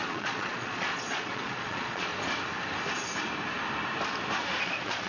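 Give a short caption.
Loaded flat freight wagons rolling past, their steel wheels clicking continuously over the rail joints at a steady pace.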